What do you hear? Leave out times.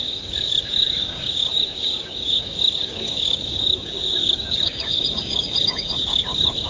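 Steady night chorus of crickets, one constant high trill, over a low shifting rumble.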